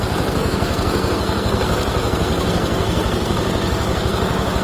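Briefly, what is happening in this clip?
Small compact tractor's engine running steadily with an even pulse as the tractor drives.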